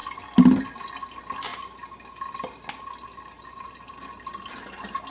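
Blended pomegranate and beetroot juice pouring through a metal mesh strainer and trickling into a glass pitcher. There is a knock about half a second in and a few light clicks after it.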